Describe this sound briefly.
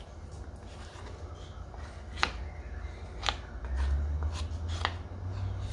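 Thick fruit cake batter being stirred and scraped in a stainless steel pot with a wooden spoon and a metal spoon.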